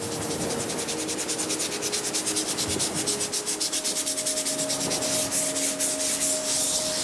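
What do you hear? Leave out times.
Sandpaper rubbed by hand over the lacquered surface of an old teakwood bowl, scraping in repeated strokes to strip away the cracking lacquer.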